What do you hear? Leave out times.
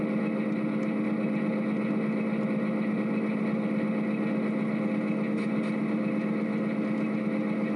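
Model freight train running by: a steady engine-like hum at one constant pitch and an even level, not changing as the cars pass.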